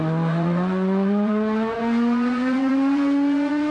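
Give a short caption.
Supercharged 998 cc inline-four of a 2020 Kawasaki Z H2 with a free-flowing SP Engineering muffler, run at full throttle on a rolling-road dyno.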